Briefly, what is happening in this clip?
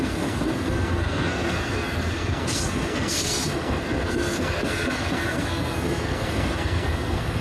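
Double-stack intermodal container cars of a Norfolk Southern freight train rolling past close by: a loud, steady rumble of steel wheels on rail, with clicks over the rail joints and some wheel squeal.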